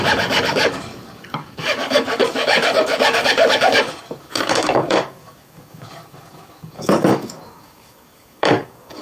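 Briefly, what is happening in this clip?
Thin round file rasping back and forth on the slotted end of a wooden bucksaw handle.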